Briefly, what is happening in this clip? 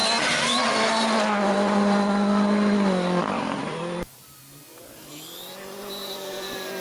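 Rally car engines revving hard as the cars pass on dirt stages, the pitch repeatedly climbing and dropping through gear changes, in a string of short clips with abrupt cuts.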